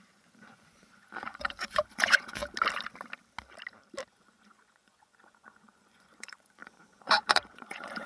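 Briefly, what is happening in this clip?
Hands paddling through seawater beside a bodyboard: irregular splashes and sloshes close to the microphone.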